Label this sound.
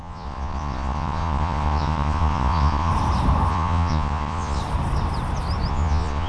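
static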